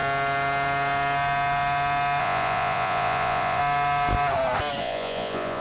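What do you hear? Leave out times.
Formula 1 onboard engine sound spliced from successive seasons, each gear change cutting to an older car: V8s giving way to V10s. The high-revving note climbs steadily through each gear and drops sharply at every upshift.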